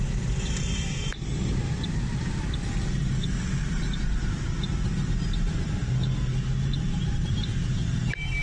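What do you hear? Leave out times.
Busy city street traffic heard from inside a moving car: a steady rumble of engines and tyres from the surrounding cars, motorcycles and auto-rickshaws, with a few short horn toots now and then.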